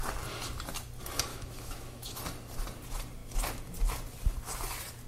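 Paper towel crinkling and rustling as it is handled and crumpled between the hands, an irregular run of crisp crackles.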